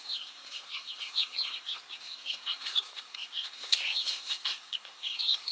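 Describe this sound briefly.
A brood of young chicks peeping.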